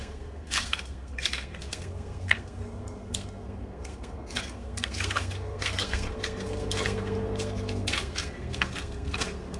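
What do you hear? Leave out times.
Gloved hands handling a plastic plant pot and a soil root ball during repotting: scattered short taps, crackles and soil rustling.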